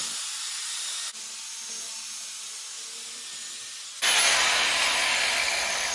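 Angle grinder with a 6-inch disc cutting into steel held in a vise, a steady high hiss of disc on metal. About four seconds in the disc comes out of the cut and the sound jumps louder, then fades with the pitch falling as the grinder winds down.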